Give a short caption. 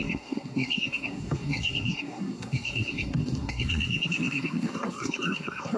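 Wild birds calling.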